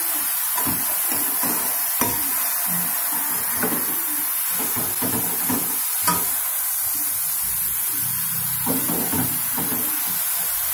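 A slotted metal spoon scraping and knocking against a metal kadhai while stirring grated carrots frying in ghee, with a few sharper knocks, over a steady hiss.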